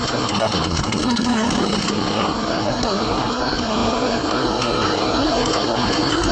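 Motorcycle engine running while riding, mixed with wind and road noise on the microphone. The engine note swells to its loudest about one and a half seconds in, then settles to a steadier drone. Scattered sharp clicks run through it.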